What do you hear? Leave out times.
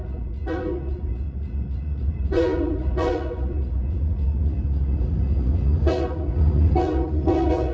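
BNSF diesel locomotive's multi-note air horn sounding for a grade crossing as the freight train approaches. It gives a string of long and short blasts over the train's loud low rumble.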